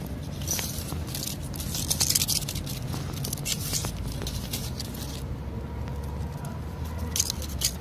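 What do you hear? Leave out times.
Dry grass, leaves and twigs rustling and crackling, with scattered light clicks and scratches, over a low steady rumble.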